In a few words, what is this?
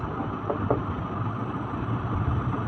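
motor rumble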